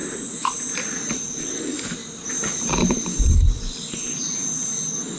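Insects trilling steadily at a high pitch, a second high trill switching on and off in long stretches over it, with a low thump about three and a half seconds in.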